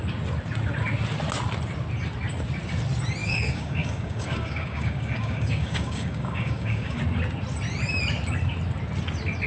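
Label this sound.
bird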